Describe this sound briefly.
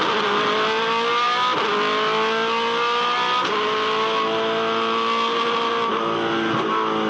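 V8 Supercar race car's V8 engine at racing speed, revving up through the gears. Its pitch climbs and drops sharply at each upshift several times.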